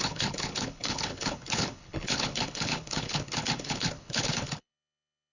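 Typewriter keys clacking in quick, uneven strokes, with a brief pause about halfway through, then stopping about four and a half seconds in.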